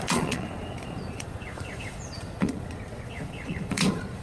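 Sharp clicks of a Nixon RCBO's toggle being switched by hand: one strong click, then two more near the end with fainter ticks between. The device's test function has blown and it is dead. Birds chirp faintly in the background.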